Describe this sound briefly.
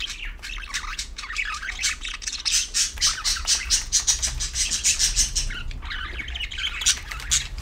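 Budgerigar chattering in bursts of rapid, scratchy clicking notes.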